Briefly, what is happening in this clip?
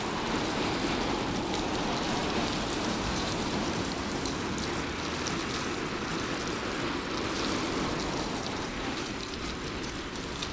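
Steady rushing noise of a bicycle-mounted camera moving along a wet street: wind on the microphone and tyre hiss on the wet road.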